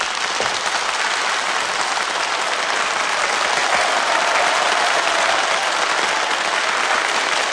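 Audience applauding, breaking out suddenly and holding steady as dense, even clapping.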